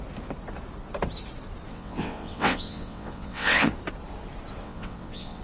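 Outdoor ambience with a few short, high bird chirps and scattered light clicks. About three and a half seconds in, a brief louder rush ends in a sharp knock.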